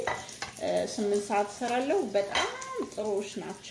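A woman's voice talking, with two sharp clicks, the louder about two and a half seconds in.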